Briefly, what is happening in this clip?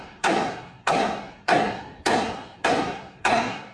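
A Milwaukee Fuel cordless impact wrench hammers in dense, irregular bursts on a Dodge Ram's torque converter bolts, with brief high squeals.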